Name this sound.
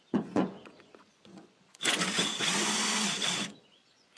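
cordless drill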